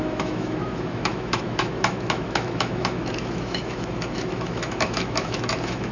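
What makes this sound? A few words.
whisk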